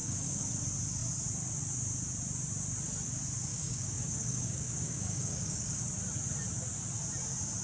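Steady, high-pitched drone of an insect chorus that does not change, over a low rumble.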